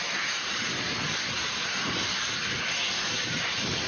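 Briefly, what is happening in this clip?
Peppercorn A1 Pacific steam locomotive 60163 Tornado working slowly past.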